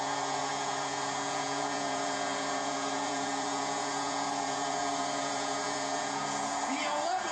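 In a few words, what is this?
goal horn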